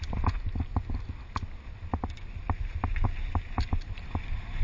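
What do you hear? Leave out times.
Mountain bike rattling and clattering over rough rocky ground at speed, with many sharp knocks and clicks from the frame and drivetrain, under a steady low wind rumble on the action camera's microphone.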